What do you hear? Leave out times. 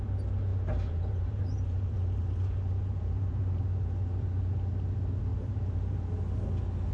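Hitachi ZX210F-5G excavator's diesel engine running steadily at working speed, heard from inside the operator's cab, a deep hum with a steady whine over it as the hydraulics work the arm and bucket.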